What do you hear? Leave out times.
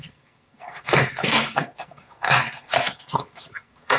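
Foil hockey card pack being torn and worked open by hand: a faint, irregular run of short rustling and ripping noises. The wrapper is hard to tear open.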